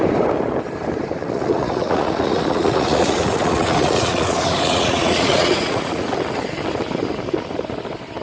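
Diesel freight locomotive working hard under load, its engine throbbing steadily, with a higher whine rising and falling around the middle.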